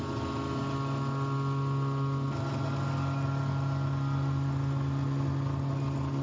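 Foxalien WM3020 desktop CNC milling pockets in an aluminium bar with a small single-flute end mill, its spindle running at 10000 rpm. It gives a steady pitched hum with many overtones, with a slight change about two and a half seconds in as a new test pass begins.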